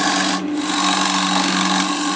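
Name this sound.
wood lathe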